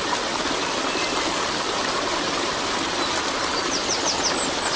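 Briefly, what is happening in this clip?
Steady running water of a stream.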